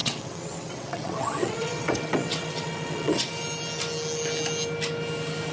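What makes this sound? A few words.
woodworking machine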